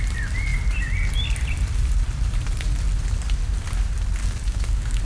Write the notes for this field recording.
playround near old school, under the big oak tree ("Hitler-Eiche"), rain drops falling from the leaves, an aircraft, distant voices, (Sony PCM D50, DPA4060)